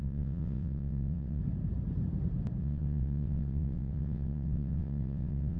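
Road noise inside a car's cabin at highway speed: a steady low rumble. One brief click comes about two and a half seconds in.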